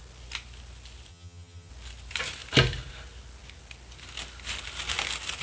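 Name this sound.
artificial flowers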